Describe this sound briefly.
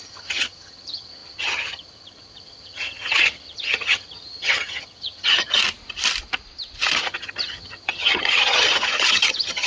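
Bamboo being worked with a machete and split into strips: irregular sharp knocks, cracks and snaps.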